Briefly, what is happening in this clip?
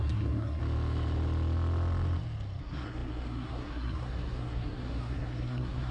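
Motorcycle engine running as it pulls up a hill road.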